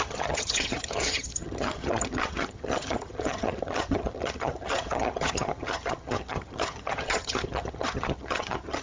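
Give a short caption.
Close-miked eating of spicy cold jjolmyeon noodles.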